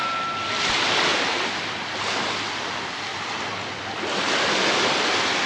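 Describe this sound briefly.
Small Mediterranean waves washing onto a sandy beach.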